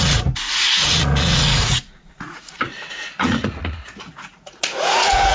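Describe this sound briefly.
Gravity-feed airbrush spraying paint in a series of short bursts of hissing air, about a dozen in a row.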